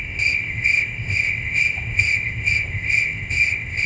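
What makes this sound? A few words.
cricket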